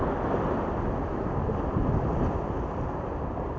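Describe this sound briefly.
Small sea waves washing and splashing against the rocks of a breakwater, with wind on the microphone; a steady noise that swells and eases gently.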